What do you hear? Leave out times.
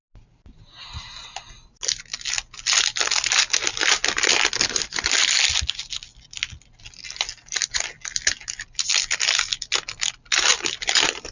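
Foil trading card pack wrappers being torn open and crinkled, with cards snapping and sliding as they are flipped through by hand.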